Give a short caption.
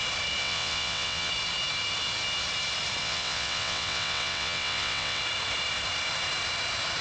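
Aircraft engines running steadily.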